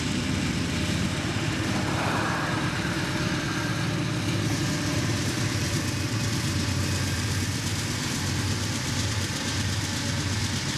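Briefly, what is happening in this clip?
GE C44-9W diesel locomotives working under power as they accelerate a grain train.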